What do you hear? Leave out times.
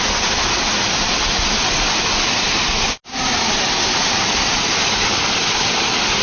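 Steady rush of a waterfall, water cascading over rock ledges into a pool.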